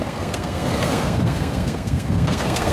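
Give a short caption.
Bow wave of a sailing yacht under sail rushing and splashing along the hull, with wind buffeting the microphone.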